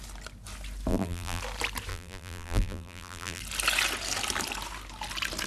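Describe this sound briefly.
Wet sponges squeezed and squished by rubber-gloved hands in soapy water, water squelching and trickling out of them.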